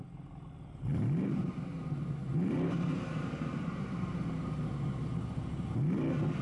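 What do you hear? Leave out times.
BMW coupe engine at a standstill, revved again and again in short blips over a steady idle, each one a quick rise and fall in pitch.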